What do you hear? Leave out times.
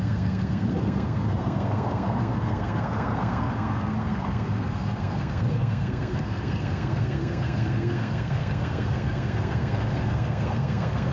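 1969 Dodge Charger's V8 engine idling steadily, a low, even exhaust rumble with no revving.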